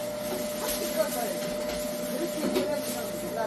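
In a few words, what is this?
food grinder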